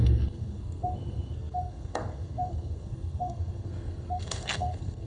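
Operating-room equipment beeping: short, same-pitched beeps at a steady pace, about one every 0.8 seconds. A thump at the very start and a few clicks and rustles come from syringes and supplies being handled at a drawer cart.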